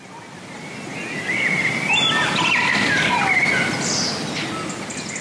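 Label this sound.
birds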